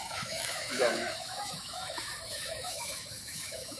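Fire hose spraying water on a burning car: a steady, even hiss of water.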